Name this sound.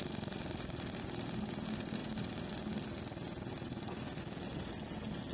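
steam engine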